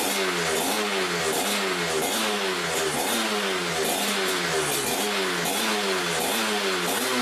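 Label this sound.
motorcycle engine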